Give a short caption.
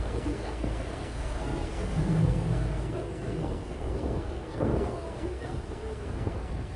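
Wind buffeting the microphone on an open boat at sea, a steady low rumble, with faint voices now and then.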